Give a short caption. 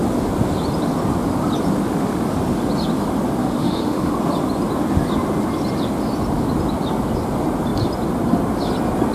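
Class 66 diesel-electric locomotive, with its two-stroke V12 engine, running in the distance as it approaches with a freight train: a steady low rumble. Birds chirp over it throughout.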